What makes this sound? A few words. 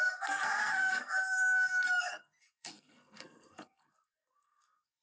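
rooster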